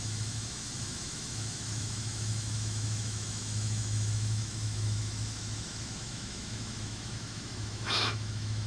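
A steady low hum over a faint hiss that drops out briefly twice. About seven and a half seconds in comes one short, sharp breath close to the microphone.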